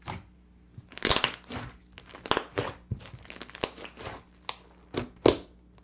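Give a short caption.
Slime being kneaded and pressed by hand, giving clusters of sharp crackling, popping clicks with each squeeze and short quiet gaps between.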